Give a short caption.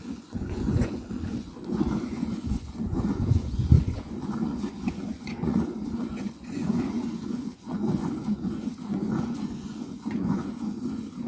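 A cow milked by hand into a plastic bucket: repeated squirts of milk into the pail, over low, continuous cattle sounds in the pen.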